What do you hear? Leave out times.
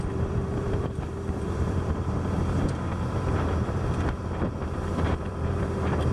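Boat's engine running steadily at speed, a constant drone, under the rushing hiss of the wake and spray along the hull, with wind gusting on the microphone.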